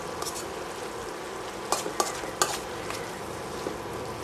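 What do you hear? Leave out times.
Okra curry frying and sizzling in a metal pan.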